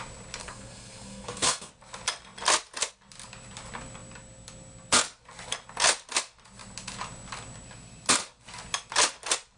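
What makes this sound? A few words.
toy dart gun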